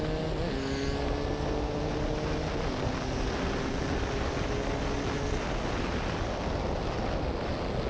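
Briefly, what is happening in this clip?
KTM 200 EXC two-stroke enduro motorcycle engine being ridden hard through the gears, its pitch climbing and dropping at each shift.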